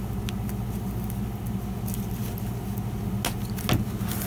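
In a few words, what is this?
scissors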